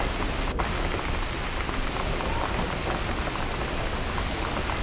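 Rain falling steadily, an even hiss of drops on a hard surface.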